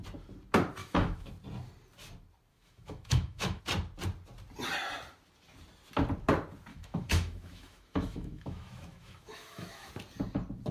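Cement board panel being pushed and knocked down into place in a shower wall: a series of sharp knocks and thumps, with a short scraping rasp about four and a half seconds in as the board is forced against the corners.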